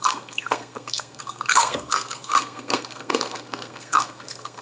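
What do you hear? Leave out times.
Close-miked eating of peeled mandarin oranges: biting into the fruit and chewing, heard as many small wet clicks and smacks with a few longer noisy stretches.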